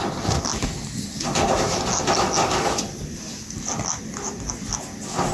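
Soft, scattered clicks and smacks from an Alexandrine parakeet's beak and tongue as it works a mouthful of milky liquid taken from a spoon.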